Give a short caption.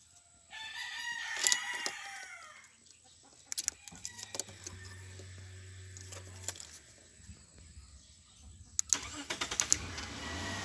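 A rooster crows several times, each crow a long wavering call, with a few sharp clicks in between.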